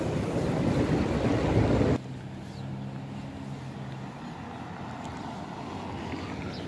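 Outdoor ambience with wind rumbling on the microphone. About two seconds in it cuts abruptly to a quieter, steady background hum.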